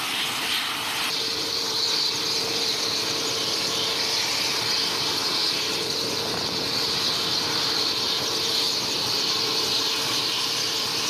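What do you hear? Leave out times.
Mil Mi-17 helicopter's twin turboshaft engines running with the main rotor turning on the ground before take-off: a loud, steady turbine whine over rotor and exhaust noise, with a steady lower hum.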